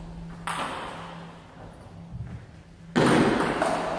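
Table tennis ball hits: a single sharp tap about half a second in, then after a pause a louder crack near the end as play starts. A faint steady hum runs underneath.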